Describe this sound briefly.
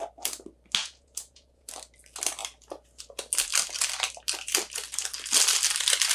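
Crinkling and crackling of a wrapper being worked off a small plastic toy capsule by hand: a run of short, separate crackles.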